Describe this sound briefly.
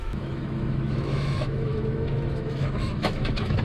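Tractor engine running steadily under load while pulling a four-furrow plough.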